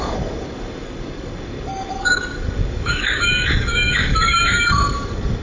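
Two birds fighting: a short call about one and a half seconds in, then a run of rapid, warbling calls from about two and a half seconds in.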